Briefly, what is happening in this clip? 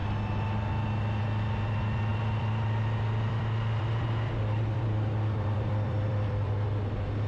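Open-wheel single-seater race car's engine running under load as it laps a track, heard close from on board: a steady deep drone with higher tones slowly rising and falling with engine speed.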